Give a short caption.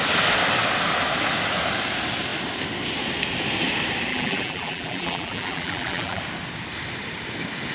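Steady wash of surf breaking on a beach, with wind rumbling on the microphone.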